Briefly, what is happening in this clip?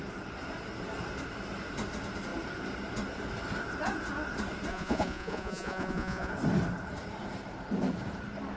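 Rhaetian Railway regional train running along the track, a steady rolling noise with a constant whine and scattered clicks from the wheels on the rails.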